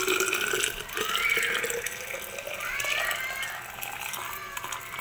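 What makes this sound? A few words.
water pouring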